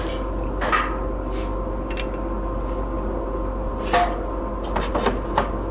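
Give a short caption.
Light metallic clicks and taps of the billet aluminium oil catch can and its mounting bracket and bolt being handled and fitted together by hand.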